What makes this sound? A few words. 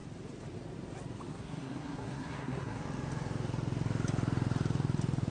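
vehicle engine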